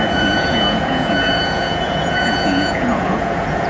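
Door-closing warning alarm on a Class 150 diesel multiple unit: a steady high tone with a lower beep pulsing about once a second, stopping about three seconds in, the signal that the doors are shutting before departure. The diesel engine idles underneath.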